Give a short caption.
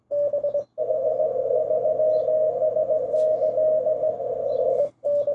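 Morse code (CW) from an amateur shortwave transceiver: a single tone of about 600 Hz keyed in dots and dashes.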